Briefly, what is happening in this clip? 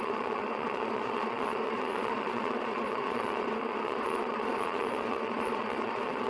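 Bathroom exhaust fan running steadily: an even rush of air with a constant motor hum made of several steady tones.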